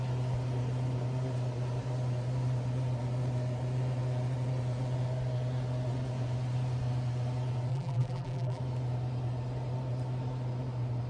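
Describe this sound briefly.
A steady low mechanical hum, with several steady higher tones above it, unchanging throughout.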